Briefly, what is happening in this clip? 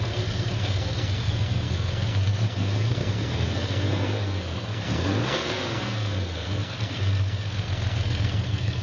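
Chevrolet inline-six with twin carburetors running at a steady idle just after starting.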